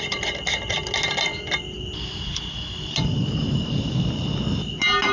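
Crickets trilling in a steady high drone, with a run of light clicks in the first two seconds. About three seconds in, a low rushing sound begins, and near the end comes a short, loud clatter of knocks, the loudest sound here.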